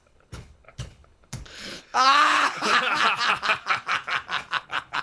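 Loud, hearty laughter in quick repeated pulses, breaking out about one and a half seconds in after a few faint knocks.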